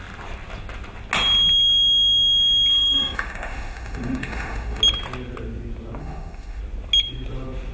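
Schlüter-DITRA-HEAT-E-CT cable tester sounding its warning signal: a steady high beep about two seconds long, starting about half a second in, which signals a damaged heating cable. Two short beeps at the same pitch follow a few seconds later.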